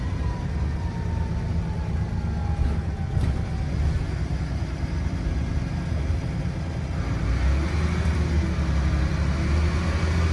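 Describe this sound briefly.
Dennis Trident double-decker bus's diesel engine and Voith automatic gearbox heard from a seat on board while under way: a steady, loud low rumble mixed with road noise.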